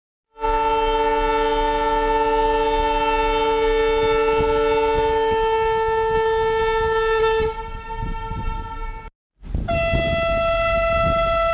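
Ship horns sounding long farewell salute blasts. Several horns blow together in a chord for about seven seconds, with the lower ones dropping out partway. After a short break a single higher horn is held for about five seconds.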